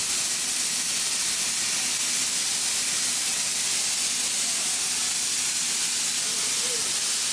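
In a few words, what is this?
steam locomotive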